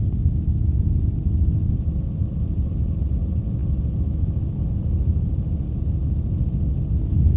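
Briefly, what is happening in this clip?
Steady low rumble of a helicopter's engine and rotor heard from inside the cabin, with a faint thin high tone running over it.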